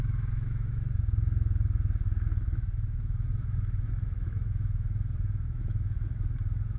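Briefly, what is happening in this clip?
ATV engine running steadily under way.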